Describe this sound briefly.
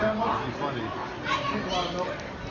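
Crowd chatter with many children's voices talking and calling out over one another.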